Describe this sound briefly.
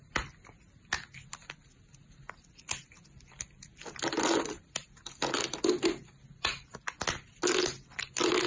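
Thin plates of dry soap snapped and crushed between the fingers: repeated spells of crisp crunching and cracking.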